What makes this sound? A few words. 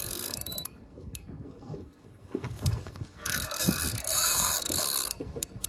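fishing reel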